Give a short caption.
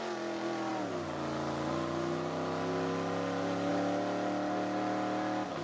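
Chevy mud truck engines running at high revs while driving through a mud pit.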